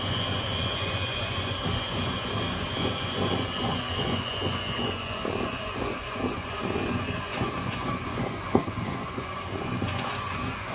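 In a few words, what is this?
hand mixer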